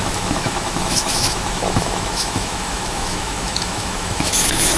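Pencil scratching on paper along a steel ruler in a few short, faint strokes, the strongest near the end.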